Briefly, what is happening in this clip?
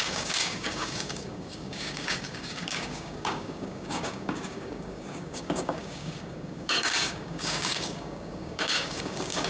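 Sheets of paper rustling as document pages are handled and turned, in short, scattered bursts.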